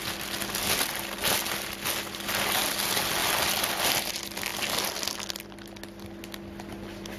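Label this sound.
packaging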